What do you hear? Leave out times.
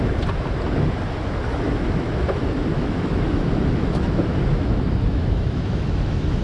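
Steady rush of turbulent water released through a dam's gates, churning around a small boat, with wind on the microphone. A few small clicks and knocks are scattered through it.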